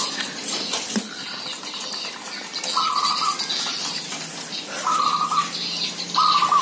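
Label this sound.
zebra dove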